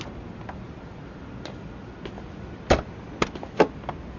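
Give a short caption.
Minivan door clicking and shutting.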